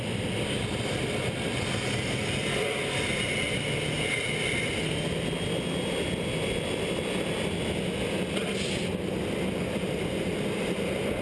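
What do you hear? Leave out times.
Fiat Punto GT's turbocharged 1.4 four-cylinder engine driving and accelerating, with a faint rising turbo whistle at times over wind buffeting on the microphone and tyre noise on wet asphalt.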